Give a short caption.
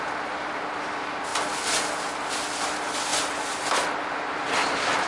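Scania N230UD Enviro 400 double-decker bus on the move, heard from inside: steady engine and road noise with a constant low whine.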